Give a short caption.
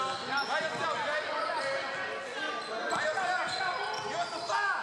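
Basketball being dribbled and bounced on a hardwood gym floor during a game, with players' indistinct shouts and calls.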